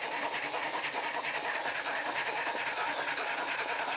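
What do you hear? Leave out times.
Tinny, crackly audio from an earbud pressed against the microphone, playing the built-in sound output of an automatic male masturbator.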